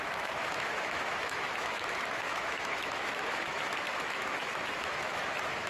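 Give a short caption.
A large football stadium crowd applauding steadily, a dense wash of many hands clapping.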